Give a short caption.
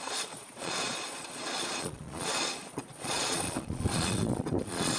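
Sailboat deck winches ratcheting as the crew grind in a sheet, a continuous fast clatter of the pawls.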